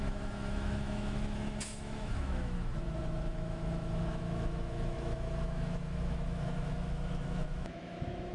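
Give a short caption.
Foden Mk 6 two-stroke diesel engine of a 1967 Foden S21 eight-wheeler lorry, heard from inside the cab, pulling on the road.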